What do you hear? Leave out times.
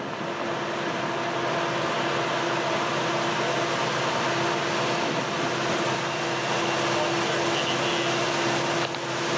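Norfolk Southern diesel-electric locomotives working hard as they haul an empty coal train up a grade.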